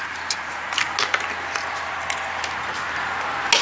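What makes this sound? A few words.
egg cracking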